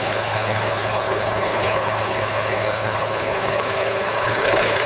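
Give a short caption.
Small unmanned crop-spraying helicopter flying low overhead, its engine and rotor making a steady, high-pitched mechanical drone.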